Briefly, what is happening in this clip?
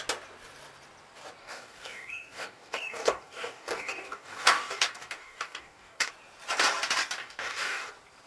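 Metal clinks, scrapes and clatters as wire tongs lift the lid off a charcloth tin, set it down and are laid aside.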